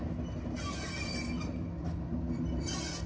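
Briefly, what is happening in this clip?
Class 37 diesel-electric locomotive 37025 moving past, its English Electric 12CSVT V12 diesel running with a steady low note, and repeated high-pitched squeals from its wheels on the track.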